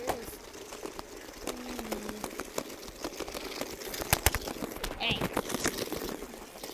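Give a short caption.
Battery-powered spiky toy balls running, their motors making them buzz and rattle against the carpet in a rapid, irregular clatter of small clicks.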